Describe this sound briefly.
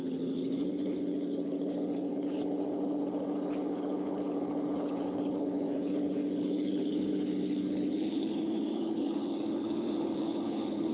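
Sense ESS-Dual engine sound simulator in a Traxxas TRX-4 Bronco RC crawler playing a simulated engine sound that follows the throttle.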